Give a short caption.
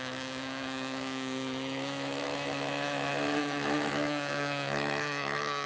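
Merco 61 two-stroke glow engine of an RC model speed boat running at speed with a steady, buzzing note whose pitch wavers slightly.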